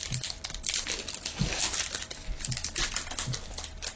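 2020 Bowman Chrome trading-card pack's foil wrapper crinkling and tearing as it is opened by hand: an irregular run of small crackles and clicks.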